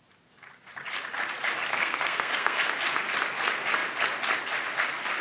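A large audience applauding: dense clapping that starts about half a second in, after a brief hush.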